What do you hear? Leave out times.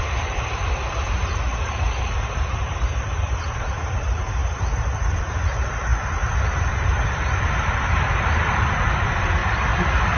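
Insects trilling steadily in a continuous high-pitched chorus, over a faint low rumble.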